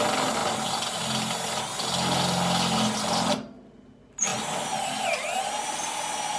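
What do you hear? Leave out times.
Cordless drill boring into the steel cook chamber of an Oklahoma Joe's Highland smoker. A few short trigger pulls come first.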